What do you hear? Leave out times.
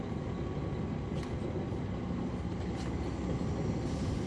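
Caterpillar C13 ACERT diesel engine of a NABI 40-SFW transit bus running steadily, heard from the rear floor of the cabin.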